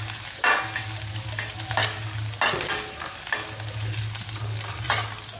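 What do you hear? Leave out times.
Metal spatula stirring and scraping food in a steel wok, with scattered clicks and knocks.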